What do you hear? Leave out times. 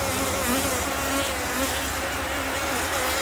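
Honey bees buzzing around an open hive.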